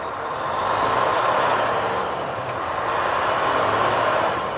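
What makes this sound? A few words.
truck engine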